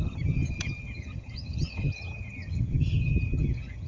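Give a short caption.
Birds calling and chirping all through, with several short low rumbles of wind on the microphone.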